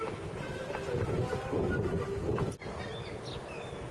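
Outdoor wind buffeting the microphone as an irregular low rumble, with faint voices in the background. The sound breaks off abruptly at an edit about three seconds in, and a steadier, quieter outdoor hiss follows.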